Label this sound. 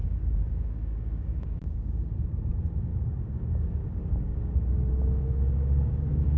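car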